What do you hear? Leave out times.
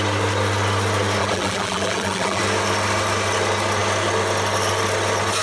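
Metal-cutting band saw with its electric motor running with a steady hum.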